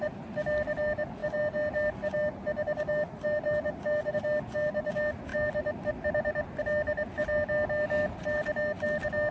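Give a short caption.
Morse code sidetone from an Elecraft KX2 transceiver as a CW message is hand-keyed on its paddle: one steady beep broken into short and long elements. The message gives the operator's name and closes with both call signs and 'K', handing the contact back to the other station.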